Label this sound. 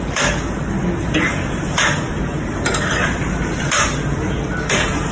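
spoon and pan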